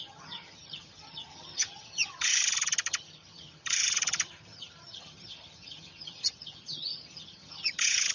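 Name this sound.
songbird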